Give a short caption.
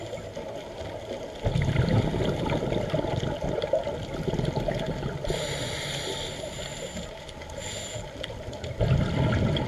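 Underwater sound of a scuba diver breathing through a regulator.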